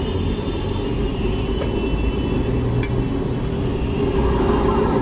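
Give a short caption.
Steady street-stall din: a constant low rumble like passing traffic.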